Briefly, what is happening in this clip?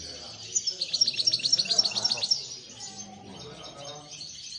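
Caged European goldfinches singing in repeated bouts of rapid, high twittering trills, with short lulls between.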